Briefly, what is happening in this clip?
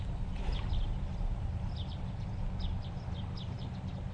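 Strong wind buffeting the microphone as a continuous low rumble, with short high chirps of small birds scattered throughout.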